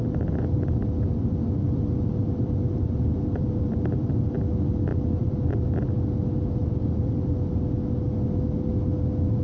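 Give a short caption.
Airliner cabin noise at a window seat on approach: a steady rumble of the jet engines and airflow, with a constant hum tone through it and a higher hiss that swells and fades a few times.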